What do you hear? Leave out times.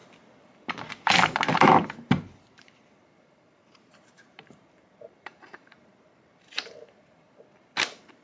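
Small metal-and-plastic handling noises as a pair of joined DeWalt trigger clamps is taken apart: the nut and bolt coming off, and the steel bars and plastic clamp heads clicking and clinking against each other and the bench. They come in scattered bursts with quiet gaps between.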